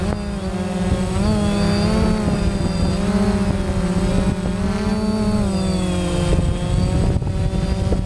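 DJI Phantom quadcopter's motors and propellers buzzing, heard from the camera on the drone itself, the pitch wavering up and down as the rotors speed up and slow. About seven seconds in the buzz weakens under a rougher rush.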